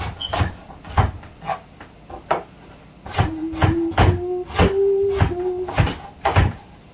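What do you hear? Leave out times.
Kitchen knife chopping carrots on a wooden cutting board.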